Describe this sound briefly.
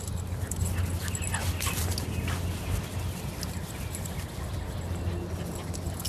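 Puppy scampering about on grass: soft rustling and scattered light taps, over a steady low hum.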